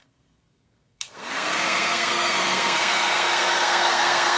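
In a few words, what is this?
hair dryer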